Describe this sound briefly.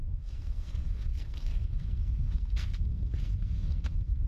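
Heavy, steady low rumble of wind buffeting the microphone, with scattered short clicks and crunches of boots on loose beach cobbles as a log is carried over the stones.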